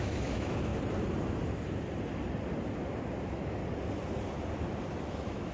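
Ocean surf washing onto the beach, mixed with wind rumbling on the microphone, a steady unbroken noise.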